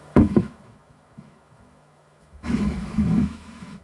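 A sharp knock with a short ring as an aluminium beer can is set down on a wooden table, then about two seconds later a second-long sliding, rubbing noise as the glass is moved on the table.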